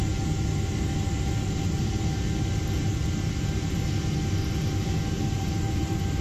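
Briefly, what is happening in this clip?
Boeing 777-300ER's GE90 turbofan engine heard from inside the cabin.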